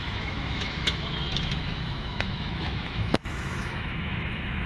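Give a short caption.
Street traffic: a steady low rumble of road vehicles.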